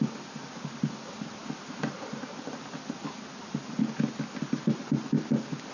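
Hands patting and pressing a sheet of play dough flat on a wooden table: soft, dull thumps, a few scattered at first, then a quick run of louder pats in the second half.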